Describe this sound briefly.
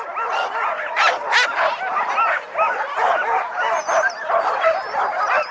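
A team of sled dogs barking together, many overlapping calls at once.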